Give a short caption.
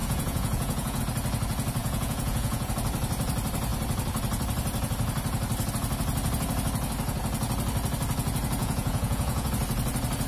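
Motorized outrigger fishing boat's engine running steadily at a constant speed, loud and close, with an even hiss over it and no change in pitch.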